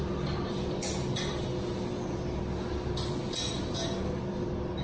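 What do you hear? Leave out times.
Chrome shower mixer fittings clinking lightly as they are handled and fitted to the wall: a few scattered short metallic clicks over a steady low hum.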